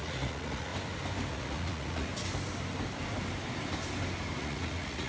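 Cassiopeia sleeper coaches rolling slowly past, followed by the EF81 electric locomotive pushing them from the rear, with a steady low hum and wheel noise on the rails. A brief high hiss about two and a half seconds in.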